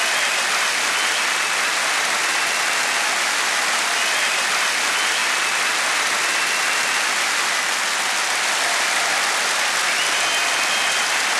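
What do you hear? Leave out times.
Large audience applauding steadily, a dense wash of many hands clapping.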